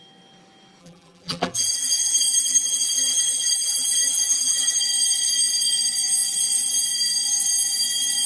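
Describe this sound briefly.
Warning alarm of a ship's hydraulic watertight door sounding while the door is operated: a loud, steady, high-pitched alarm tone.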